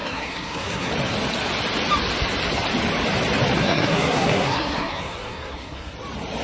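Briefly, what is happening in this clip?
Sea waves breaking and washing up a pebble beach in three surges.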